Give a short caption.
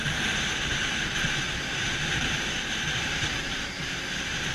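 Arctic Cat snowmobile engine running at trail speed.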